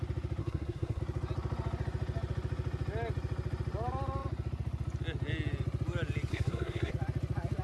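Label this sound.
motorcycle engine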